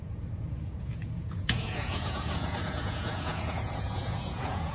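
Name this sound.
appliance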